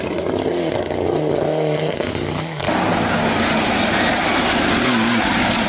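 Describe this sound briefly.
Mitsubishi Lancer Evolution rally car's turbocharged four-cylinder engine racing on a hillclimb, revving up through the gears in quick rising steps. It fades as the car goes away.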